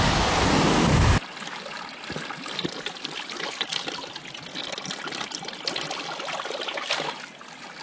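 Waterfall rushing loudly for about the first second and a half, cut off abruptly. Then the steady trickle and splash of water running from a spout into a wooden log trough fountain.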